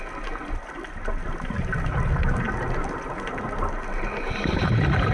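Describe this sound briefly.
Scuba diver breathing through a regulator underwater: the bubbling of each exhaled breath and a hissing inhale.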